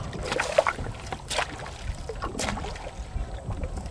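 A few short, sharp splashes or knocks at water level, about a second apart, over a low wind rumble on the microphone.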